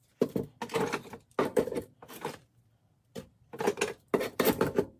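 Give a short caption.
Packs of sandpaper, sanding discs and grinding wheels being lifted out of a plastic bucket and set down on a wooden workbench. The paper packaging rustles irregularly and the discs clack lightly.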